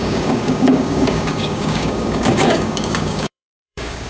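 Light scrapes and clicks of a wall switch cover plate being unscrewed and taken off, one about a second in and a cluster around two and a half seconds; the sound cuts off suddenly near the end.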